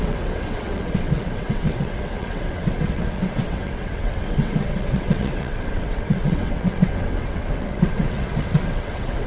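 Ride noise inside a railway carriage: a steady low rumble, with the wheels clacking over rail joints in irregular runs of short knocks.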